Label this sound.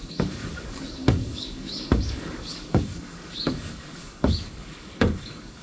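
footsteps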